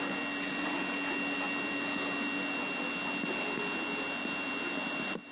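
Steady hiss and hum of room tone, with a faint high whine. There are a few faint ticks midway and one sharp click near the end.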